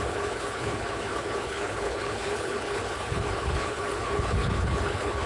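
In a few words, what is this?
background hum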